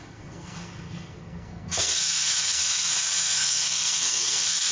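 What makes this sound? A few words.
faucet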